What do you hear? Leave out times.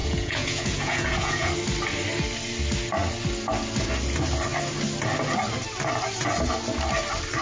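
Margarine sizzling as it melts in a nonstick frying pan.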